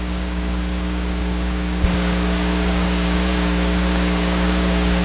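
Steady electrical mains hum with a light hiss, with one faint click about two seconds in.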